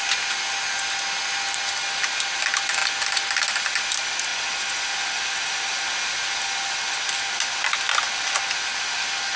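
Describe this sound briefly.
Scattered metal clicks and clinks of hand tools working on the timing-belt end of an engine.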